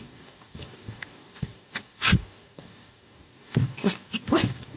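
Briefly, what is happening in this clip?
A Yorkshire terrier making brief, scattered noises up close, including mouthing or chewing sounds.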